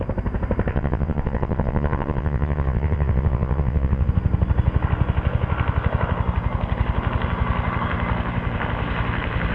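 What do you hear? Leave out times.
Bell UH-1 Huey helicopter in flight, its main rotor beating in a rapid, steady pulse over the turboshaft engine's drone.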